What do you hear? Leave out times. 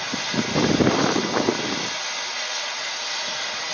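Steam hissing steadily from a standing 1907 SLM E 3/3 steam tank locomotive while it is readied for service.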